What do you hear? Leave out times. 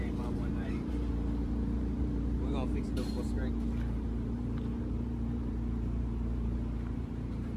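Ford F-150 idling through a true-dual exhaust with high-flow catalytic converters, a steady low drone that holds throughout.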